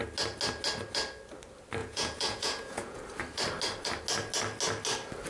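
Rhythmic ticking from a Mongoose mountain bike's rear wheel and drivetrain turning in the repair stand, about four ticks a second, in three runs with short pauses between them.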